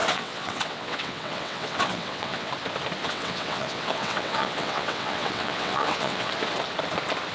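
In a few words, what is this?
rooster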